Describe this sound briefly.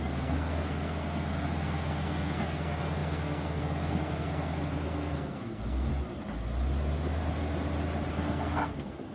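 Komatsu D85ESS-2 bulldozer's diesel engine running loudly.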